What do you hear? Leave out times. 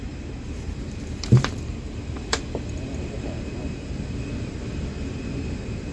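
Steady low hum of plant-room machinery.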